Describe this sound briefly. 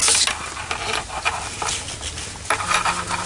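Nylon paracord rubbing and zipping against itself as a strand is threaded through a loop and pulled tight by hand in a cobra weave knot, with a few sharp small clicks scattered through.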